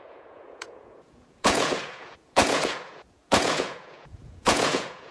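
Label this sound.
rifle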